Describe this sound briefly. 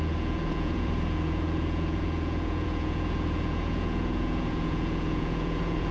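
Piper PA-30B Twin Comanche's two four-cylinder Lycoming engines and propellers droning steadily in the cockpit on final approach, with the gear down and propellers set for landing.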